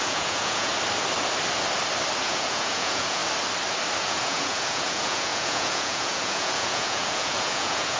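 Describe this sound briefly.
Tiffany Falls, a tall narrow waterfall, pouring into its gorge: a steady, even rush of falling water.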